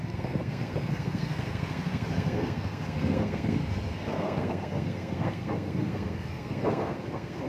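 Yamaha XMAX300 scooter's single-cylinder engine running at low speed through an aftermarket PR2 exhaust, a steady low exhaust note close by.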